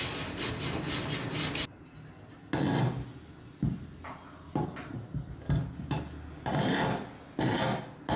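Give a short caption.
Hand sanding with sandpaper on the rusty metal frame of an old clock.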